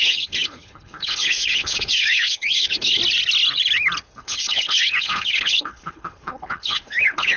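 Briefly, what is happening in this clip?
Show-type budgerigars chattering and warbling: dense, fast chirping with a few brief breaks.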